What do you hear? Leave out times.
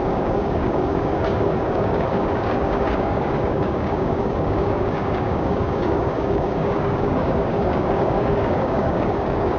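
Car driving at highway speed: steady tyre and road noise with a constant hum.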